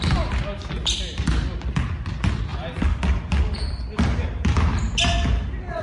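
Basketball dribbled hard and fast on a hardwood gym floor, a quick uneven run of sharp bounces as the player handles the ball against a defender, with brief squeaks of basketball shoes on the court.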